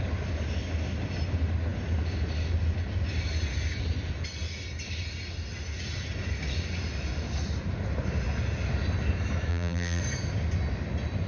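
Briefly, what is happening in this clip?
Freight train cars (tank cars and boxcars) rolling past at close range: a steady rumble of steel wheels on the rails, with high wheel squeal and clatter coming and going.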